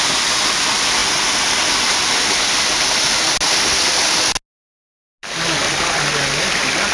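Steady rush of creek water running over rocks, an even hiss. It dips briefly, then cuts out completely for under a second just past halfway before resuming.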